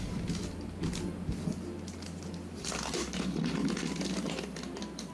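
Clear plastic wrapping on a pack of paper envelopes crinkling as the pack is picked up and handled, with a flurry of sharp crackles about three seconds in.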